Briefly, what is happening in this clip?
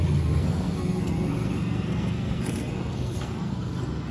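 Excavator diesel engine running at close range.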